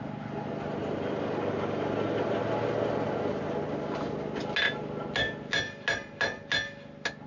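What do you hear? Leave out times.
Hand hammer striking a glowing steel bar on a Hay Budden anvil, drawing it out square.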